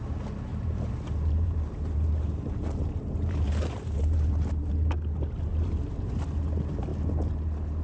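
Fishing boat's engine running steadily at sea, with wind buffeting the microphone.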